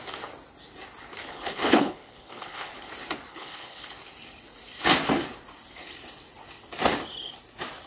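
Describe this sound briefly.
An insect's steady high-pitched drone.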